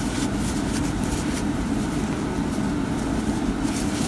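Steady low background hum, with faint soft rustles and ticks as yarn is drawn through crochet stitches with a hook.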